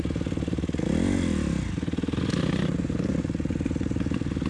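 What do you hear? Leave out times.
Dirt bike engine running under way on a trail, close to the microphone.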